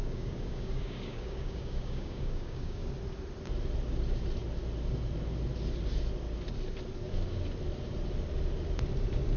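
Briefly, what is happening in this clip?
A car driving on a country road, heard from inside the cabin: a steady low rumble of tyres and engine, with a faint click or two.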